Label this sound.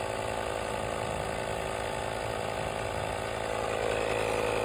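tyre inflator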